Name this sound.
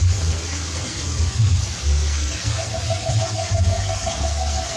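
background noise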